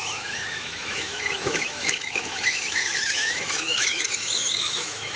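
Motors of several radio-controlled race cars whining as they speed past on a dirt track, the high pitch rising and falling with throttle.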